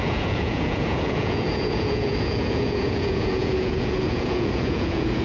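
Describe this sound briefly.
JR 205-0 series electric multiple unit running alongside a station platform, with wheels and rail noise and a steady traction-motor whine that falls slowly in pitch as the train slows.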